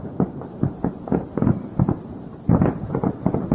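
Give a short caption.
Aerial fireworks display: a continuous, irregular barrage of dull, muffled bangs from shells bursting, with denser, louder clusters of bangs now and then.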